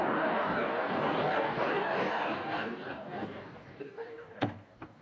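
Studio audience laughing, loud at first and dying away over about four seconds. Two sharp knocks near the end.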